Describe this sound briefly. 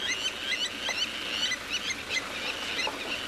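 Blacksmith lapwings giving rapid, repeated sharp metallic 'tink' calls, their alarm call in defence of the nest against the buffalo standing over it.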